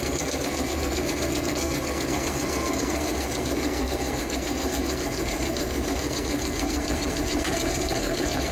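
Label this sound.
sewing machine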